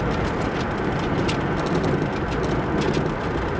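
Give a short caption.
Steady road and engine noise heard from inside a moving car's cabin.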